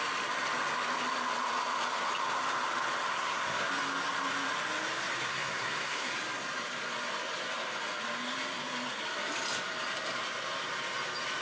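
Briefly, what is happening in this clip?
Tri-ang or Lima model railway train of wagons running along the track: a steady rolling rattle of small wheels on the rails.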